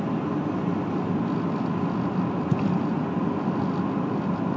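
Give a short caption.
Steady road and engine noise of a car driving along at speed, heard from inside the cabin.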